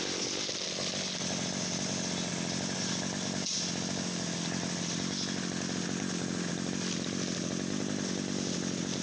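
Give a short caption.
A small engine running at a steady speed.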